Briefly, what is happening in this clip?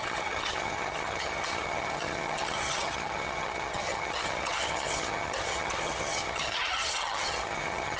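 Two metal spatulas scraping, chopping and tapping on the steel cold plate of an ice cream roll machine as they work a freezing ice cream mixture, over a steady machine hum.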